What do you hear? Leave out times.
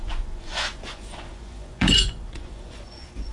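Irregular clicks, clinks and knocks of small parts and hand tools being handled while an Arrma Kraton 4S V2 RC truck is reassembled on a workbench.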